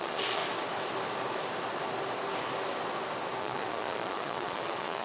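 Steady drone of car-factory machinery with a constant hum running through it, and a short hiss about half a second in.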